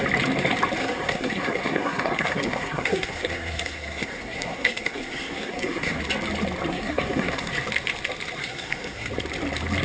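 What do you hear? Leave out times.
Underwater sound heard through a camera's waterproof housing: a steady hiss with a fine crackle of clicks, and bouts of low bubbling, typical of a scuba diver's exhaled regulator bubbles.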